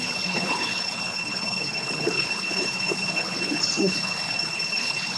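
Forest ambience with a steady high-pitched insect drone and a few faint, short soft sounds.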